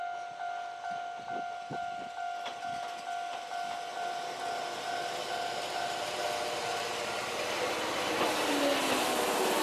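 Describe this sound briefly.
Jomo Electric Railway 700-series electric train approaching and passing close by.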